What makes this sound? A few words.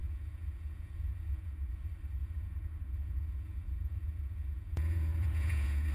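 rumble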